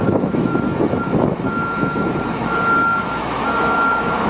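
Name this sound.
reversing alarm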